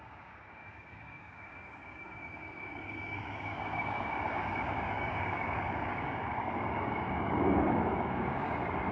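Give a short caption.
Jet airliner passing low overhead.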